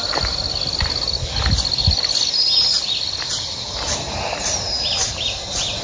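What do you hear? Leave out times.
Outdoor nature ambience: insects trilling on a high note that comes and goes.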